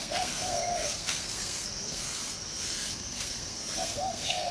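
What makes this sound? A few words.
dove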